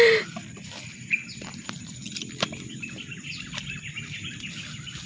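Birds chirping lightly in the background, with a short loud cry at the very start and a couple of faint clicks as a large eel is handled into a plastic sack.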